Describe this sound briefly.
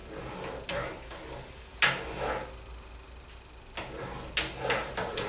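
Sharp metallic clicks and brief scrapes as a metal lathe's slides and handwheels are worked by hand to touch the cutting tool on to the work. There are about eight clicks at uneven intervals.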